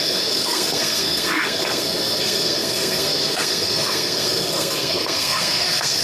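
Coriander seeds being stirred with a wooden spatula as they dry-roast in a nonstick pan on a portable gas stove: scattered light scrapes and rattles over a steady high hiss.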